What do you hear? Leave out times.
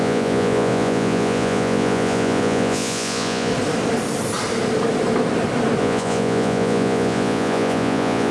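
Form-fill-seal packaging machinery running.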